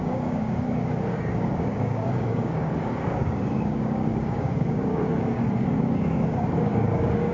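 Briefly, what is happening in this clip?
Motorcycle engines running as the rider moves through slow traffic among other motorbikes.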